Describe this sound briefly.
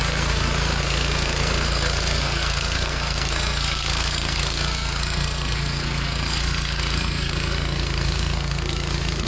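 Walk-behind snowblower engine running steadily at a constant speed while it is pushed through deep snow to cut a path.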